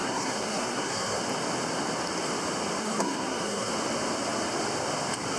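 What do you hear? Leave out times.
Fast-flowing stream or river water rushing steadily, a constant hiss and rumble of running water.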